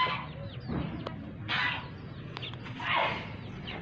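Chickens clucking: three loud calls about a second and a half apart, over small birds chirping.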